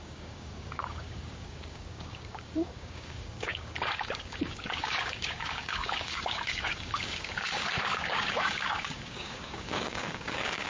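Shallow water splashing and sloshing in irregular bursts, starting about three and a half seconds in, with a last burst near the end.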